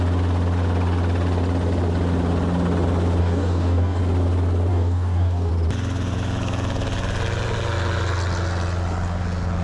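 Light helicopter's rotor and engine running loud and steady, heard from inside the cockpit as it sets down on the ground. The sound changes abruptly about five and a half seconds in.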